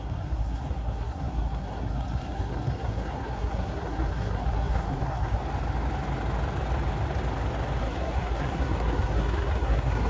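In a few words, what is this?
truck engine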